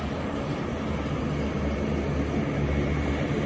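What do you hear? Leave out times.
Lockheed Martin C-130J Super Hercules taxiing, its four Rolls-Royce AE 2100 turboprops turning six-bladed propellers in a steady, deep drone.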